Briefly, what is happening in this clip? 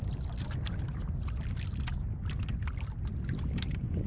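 Wind rumbling on the microphone over water lapping and splashing against the hull of a small outrigger boat drifting at sea.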